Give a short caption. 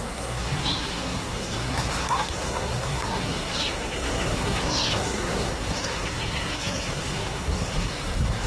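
Small birds chirping outdoors.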